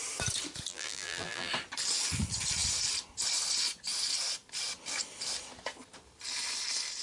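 WD-40 aerosol sprayed through its straw onto the bone-dry throttle linkages of a lawnmower engine, in a series of short hissing bursts. A dull bump comes about two seconds in.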